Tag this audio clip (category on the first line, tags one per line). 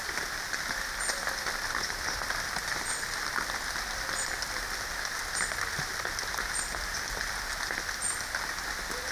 Soundscapes > Nature
nature
phenological-recording
data-to-sound
field-recording
modified-soundscape
alice-holt-forest
sound-installation
natural-soundscape
weather-data
raspberry-pi
soundscape
artistic-intervention
Dendrophone